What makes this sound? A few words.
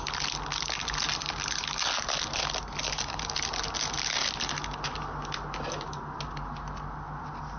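plastic wrap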